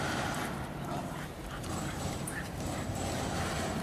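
A toy poodle puppy whimpering softly, over a steady low rumble.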